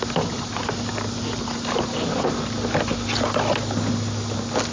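Cardboard box being opened by hand, its flaps folded back: scattered light crackles, scrapes and taps, the loudest about two and a half seconds in.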